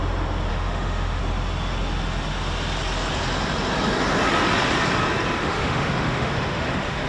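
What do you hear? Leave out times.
Several large farm tractors' diesel engines running as they drive past and idle in a convoy, a steady low engine hum under traffic noise.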